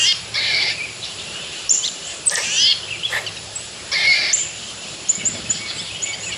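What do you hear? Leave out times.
Birds singing and calling: repeated quick, high whistled notes that slide downward, mixed with short buzzy notes, coming in bursts.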